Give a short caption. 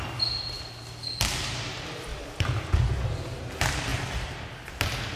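Nohejbal ball being kicked and bouncing on a wooden sports-hall floor.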